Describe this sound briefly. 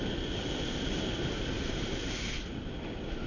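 Wind buffeting the microphone of a selfie-stick camera in tandem paraglider flight.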